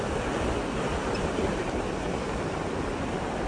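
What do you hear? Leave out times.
Steady wind rush over the microphone with road and tyre noise from a moving vehicle, and a faint whine that rises and falls in pitch now and then.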